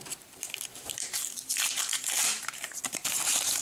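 A Panini sticker packet being torn open by hand and its wrapper crinkled as the stickers are pulled out: a quick run of rips and rustles, loudest a little over two seconds in.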